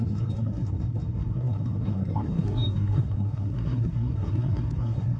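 Nissan Armada's 5.6-litre V8 running steadily under load at crawling speed in four-wheel-drive low, with the ABS and brake-based traction control chattering as the tyres lose grip in mud.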